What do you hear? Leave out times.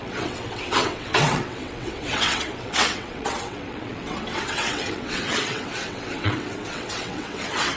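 A broad steel putty blade scrapes wall putty across a wall in repeated irregular strokes, with a rasping scrape on each pass.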